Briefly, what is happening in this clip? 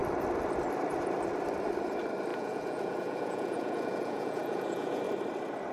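Scale radio-controlled heavy trucks driving slowly.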